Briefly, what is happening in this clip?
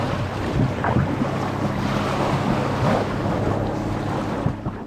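Small waves washing and wind buffeting the microphone, with scattered sharp knocks and clicks, over a faint low steady hum.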